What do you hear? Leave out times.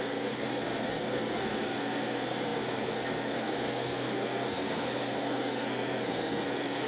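Subaru-engined Zenith CH 701 light aircraft heard from inside the cockpit in flight: the engine and propeller run at a steady, unchanging drone.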